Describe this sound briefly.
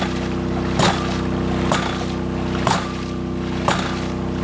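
Hydraulic ram pump cycling on its own.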